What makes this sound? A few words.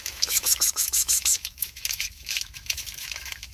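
crinkling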